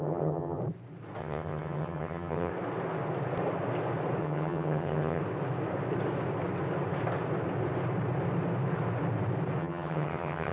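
Steady rushing storm noise on a worn old film soundtrack. It dips briefly about half a second in, then builds back up.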